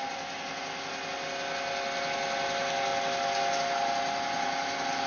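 Homemade CNC lathe running: a steady whine of several tones from the spindle and drive motors, rising slightly in level, with a few of the tones shifting a little partway through.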